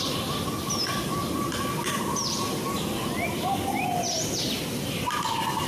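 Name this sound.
birds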